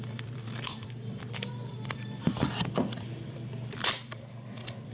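Scissors and a strip of duct tape being handled: a few light clicks and taps, then one loud, short snip of the scissors cutting the tape about four seconds in.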